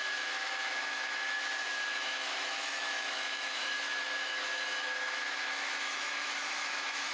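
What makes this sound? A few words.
leaf blower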